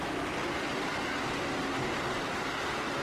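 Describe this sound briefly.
Meitetsu 1700 series electric train coming by on the track. After a steady high tone.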